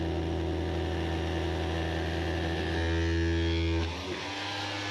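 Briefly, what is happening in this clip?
Corded Makita SDS rotary hammer with a chisel bit, running and hammering into concrete block to break it out.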